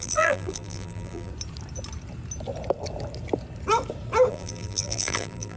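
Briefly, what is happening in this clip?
Pit bull-type dog chewing and crunching on a raw whole chicken, with clinks from the heavy chain lying across the meat.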